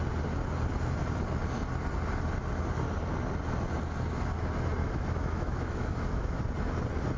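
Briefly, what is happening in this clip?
Yamaha XT 660Z Ténéré's 660 cc single-cylinder engine cruising at highway speed under steady wind and road noise.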